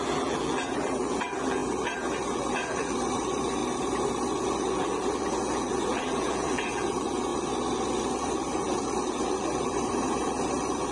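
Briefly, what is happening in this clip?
Truck-mounted borewell drilling rig running steadily while drilling, its engine and drill working without a break.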